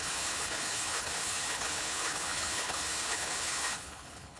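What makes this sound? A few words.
engine cranking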